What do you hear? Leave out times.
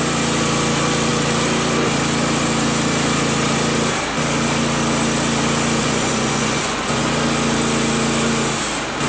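Norwood LumberPro HD36 band sawmill cutting cedar.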